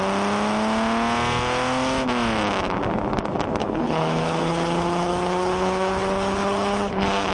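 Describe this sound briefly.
Jaguar straight-six engine of the HW Alta-Jaguar vintage racing car, heard loud from its open cockpit, accelerating hard through the gears.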